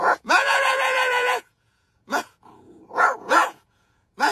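Puppy barking: a short yap, a long held howl-like bark of about a second, then four short barks spread over the next few seconds.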